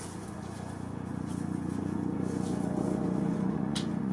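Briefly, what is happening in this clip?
DJI Mavic Mini drone.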